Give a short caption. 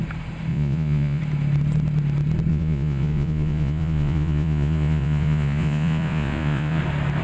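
Jaguar XKR's supercharged V8 starting up with a brief flare of revs, settling into a steady idle.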